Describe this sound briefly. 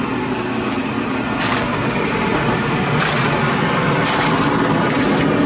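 A steady low mechanical hum, with about half a dozen short swishes or rustles over it.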